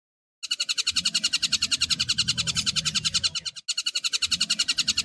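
Tengkek buto kingfisher giving a fast rattling call of evenly spaced notes, about a dozen a second, starting just under a second in. It breaks off briefly a little before the four-second mark and resumes.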